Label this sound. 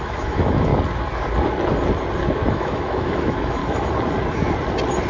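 wind noise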